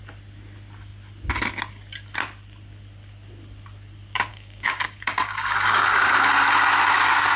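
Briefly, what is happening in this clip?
Clicks and knocks of hard plastic being handled around a toy sewing machine's battery compartment.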